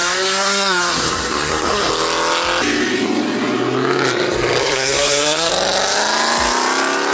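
Muscle car engines revving and accelerating hard as the cars pull away, the engine pitch rising and falling. The sound changes abruptly about two and a half seconds in and again near the end, as one car's engine gives way to another's.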